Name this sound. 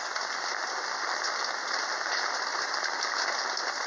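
rain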